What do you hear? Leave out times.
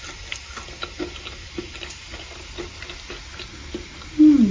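Wooden fork pressing into crispy fried courgette fritters on a ceramic plate: scattered faint crackles and clicks.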